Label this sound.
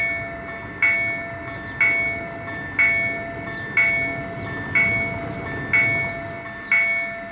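crossing bell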